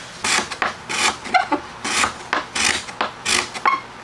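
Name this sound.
chisel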